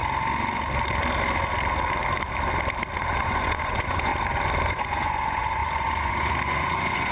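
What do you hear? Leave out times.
Buell XB12S's air-cooled 45-degree V-twin running under way, heard through a GoPro in its housing along with wind rush; the engine note rises and falls gently as speed changes.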